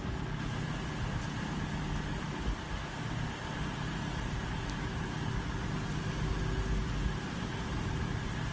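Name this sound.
diesel train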